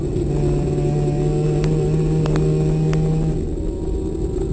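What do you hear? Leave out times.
Car engine heard from inside the cabin on track, its note climbing under acceleration and stepping down at gear changes and lifts several times, over steady road and wind noise.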